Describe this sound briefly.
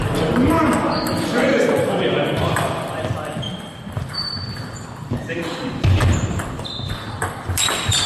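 Table tennis balls clicking off bats and tables, irregular sharp taps from more than one table in play, in a sports hall. Indistinct voices and chatter run underneath.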